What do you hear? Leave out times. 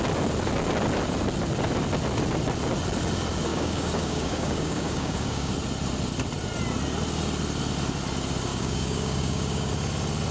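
Harley-Davidson Night Train's Twin Cam V-twin, bored out to 103 cubic inches with a Screaming Eagle Stage II big bore kit, running as the bike is ridden.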